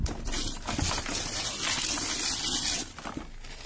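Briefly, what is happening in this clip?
A pestle pounding burnt mobile-phone circuit boards and chips in a metal bucket, crushing them to powder.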